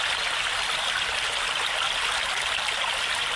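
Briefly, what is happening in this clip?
Shallow stream running over stones in a steady rush of water, with small splashes through it.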